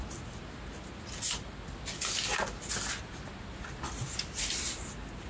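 Paper being handled: three short rustles of sheets sliding and being moved about.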